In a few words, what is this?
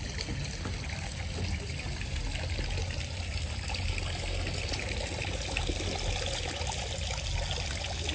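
water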